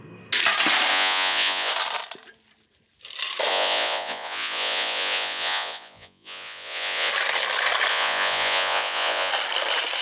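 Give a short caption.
Tiny freshwater snails (oomachi) poured from a clay pot onto a wide metal plate, their shells clattering in two long pours.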